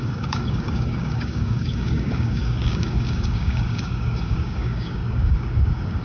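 Wind buffeting the microphone: a low, uneven rumble with a few gusty thumps near the end, and one sharp click about half a second in.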